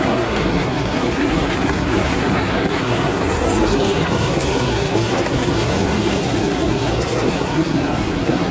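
Freight train autorack cars rolling past close by, their steel wheels running over the rails, with a steady tone running underneath.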